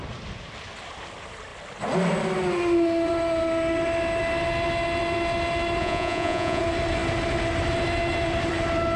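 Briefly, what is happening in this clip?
Leopard 4082 2000kv brushless motor in an RC speedboat's Dominator hull, heard from on board: a loud, steady high whine at speed with water rushing under the hull.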